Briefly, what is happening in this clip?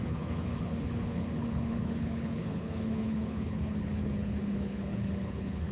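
Interior of a BKM 60102 tram running steadily along the line: continuous rumble of the wheels on the rails, with a steady low hum from the car.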